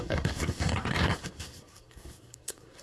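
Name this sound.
book page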